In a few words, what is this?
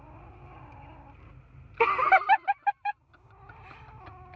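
child laughter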